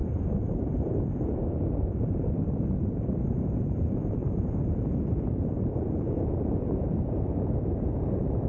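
Steady wind buffeting on the microphone, mixed with the rumble of the electric mountain board's tyres rolling on asphalt at speed.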